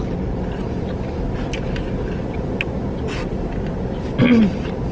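Steady low hum inside a car cabin, with faint clicks from chewing and handling food. About four and a half seconds in there is a short hummed "mm" from the eater, falling in pitch.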